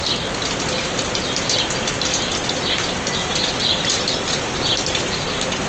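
Light rain on a tin roof: a steady patter with scattered drops tapping irregularly.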